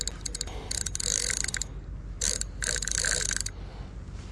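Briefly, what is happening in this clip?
Spinning reel under load from a hooked fish, ratcheting in short bursts of rapid clicking, five or so times.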